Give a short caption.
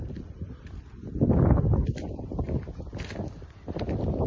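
Wind buffeting the microphone in uneven gusts, with scattered sharp clicks and knocks.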